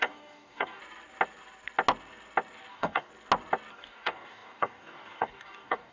Corfu, Greece - Οur trip to Vidos Island
Recording of a piece made with a hydrophone in an old aqueduct by: Kostas, Mihalis, Eleni, Konstantina and Alex. 26/7/2022